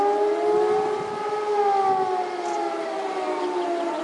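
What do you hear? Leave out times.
A warning siren wailing.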